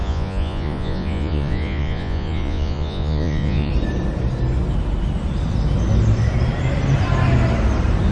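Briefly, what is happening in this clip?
Outdoor ambience.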